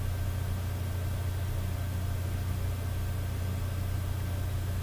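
Steady low hum that does not change, with no other sound.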